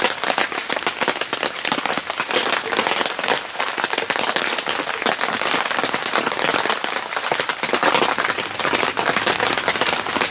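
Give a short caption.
Steady rain falling on the fabric of a Helsport Varanger Dome tent, heard from inside as a dense, even patter of drops.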